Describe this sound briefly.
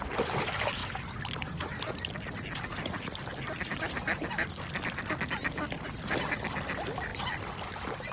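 Mallards and swan cygnets feeding together in shallow water: a busy, steady clatter of bills dabbling and splashing, with a quack now and then.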